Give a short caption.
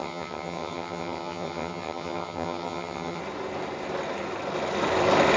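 A 250 W quarter-horsepower electric drill runs steadily under its own motor.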